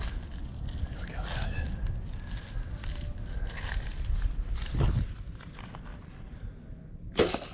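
Wind on the microphone and steps crunching on dry ground as an archer stalks with a nocked bowfishing arrow. Near the end, a sudden loud snap as the compound bowfishing bow is shot.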